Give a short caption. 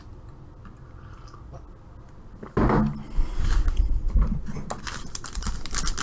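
Cardboard trading-card box being opened and its wrapped card packs handled, with irregular crinkling and rustling.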